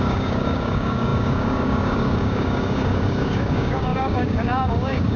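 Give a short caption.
ATV engine running steadily at road speed.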